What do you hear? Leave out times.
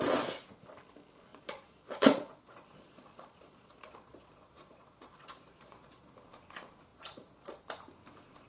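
A person eating fried udon noodles with chopsticks: soft wet chewing and mouth clicks throughout.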